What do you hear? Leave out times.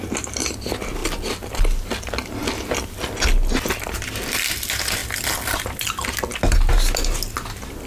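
Close-miked eating of chhole bhature (fried bhatura bread with chickpea curry): biting, crunching and chewing as a steady run of small crackles and clicks, with a few louder bites spread through.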